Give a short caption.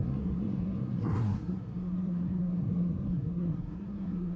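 Dodge Challenger's HEMI V8 running under light throttle while cruising, heard from inside the cabin: a steady exhaust drone that steps up in pitch a few times.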